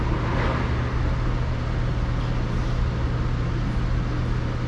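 A steady low mechanical hum, like a running engine or machine, with a faint brief rustle about half a second in.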